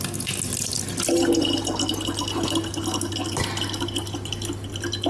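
A thin stream of tap water trickling from a faucet into a large plastic water bottle, faint, with many small drips and splashes.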